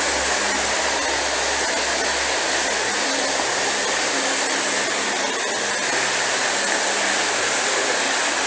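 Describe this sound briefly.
Water pouring down a wall fountain into a canal.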